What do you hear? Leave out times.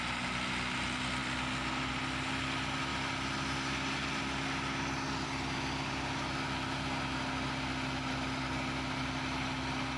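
Massey Ferguson 385 tractor's diesel engine running steadily.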